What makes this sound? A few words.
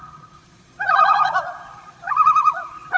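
loon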